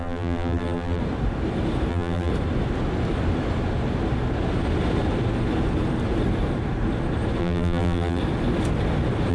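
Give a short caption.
Steady rumble of a car driving, tyre and wind noise with no distinct events.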